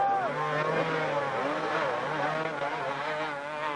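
Several 250cc two-stroke motocross bikes revving hard at once, their engine notes overlapping and rising and falling, as riders bogged in deep mud spin their rear wheels.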